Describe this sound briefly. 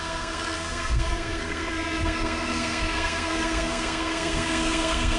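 Whine of the Yuxiang F11 RC Apache helicopter's electric motors and spinning rotors, a steady set of tones, with gusts of wind buffeting the microphone.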